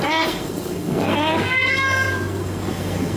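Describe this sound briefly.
Domestic cat meowing and yowling in a string of about seven calls, some short and some drawn out.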